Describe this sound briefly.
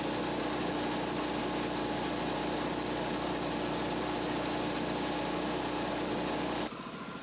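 Tractor and planter running while parked: a steady mechanical drone, a constant hum over an even rushing hiss.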